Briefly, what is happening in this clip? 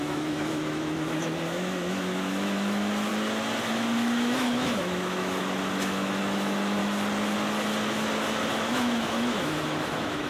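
Mitsubishi Lancer Evolution III's turbocharged 2.0-litre four-cylinder engine, heard from inside the cabin while being driven hard.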